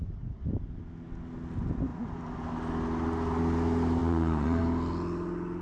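A sports car driving past with its engine running, the note building to its loudest about three and a half to four and a half seconds in and then fading as it goes by.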